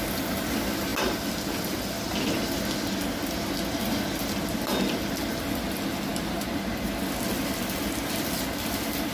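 Golgappa puris deep-frying in hot oil, a steady sizzle. A metal slotted spoon knocks sharply against the pan twice, about half a second in and again about four and a half seconds in.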